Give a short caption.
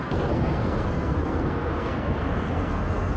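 A small pickup truck driving, heard from its open cargo bed: a steady engine and road noise, heaviest at the low end.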